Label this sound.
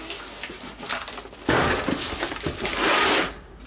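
cardboard box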